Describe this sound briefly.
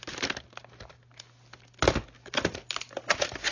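Plastic clamshell VHS cases being handled, shuffled and opened, with a cassette taken out: sharp plastic clacks and knocks and the rustle of cases sliding over one another.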